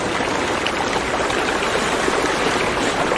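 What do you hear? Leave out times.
Steady rushing noise like running water, swelling louder for a moment a few times.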